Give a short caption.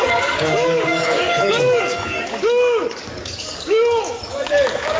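A basketball bouncing on a hardwood court during live play, with players' and spectators' voices echoing in a large gym hall.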